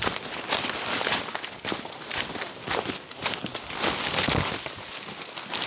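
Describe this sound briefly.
Footsteps pushing through forest undergrowth, leaves and branches brushing and crunching in an uneven run of short cracks.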